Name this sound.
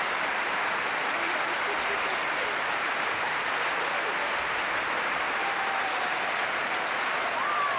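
audience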